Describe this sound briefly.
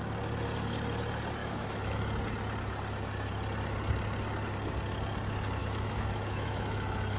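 Kubota M6040SU tractor's four-cylinder diesel engine running steadily under load as it pulls a disc plough through wet paddy mud.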